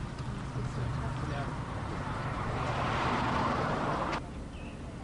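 A car driving off at the curb: engine and tyre noise swelling over a low rumble and cutting off suddenly about four and a half seconds in.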